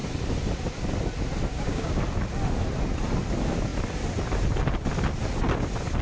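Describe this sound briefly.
Strong gusty wind of a Kalbaishakhi (nor'wester) storm buffeting the microphone: a loud, steady, rumbling rush of wind noise.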